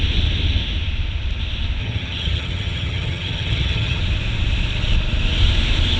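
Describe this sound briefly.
Wind rushing over the microphone of a camera on a moving motorbike, with a low steady rumble from the bike and road underneath.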